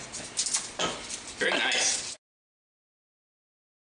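A chef's knife cutting through a block of hard cheese on a cutting board, with a few sharp knocks of the blade on the board; the sound cuts off suddenly about two seconds in.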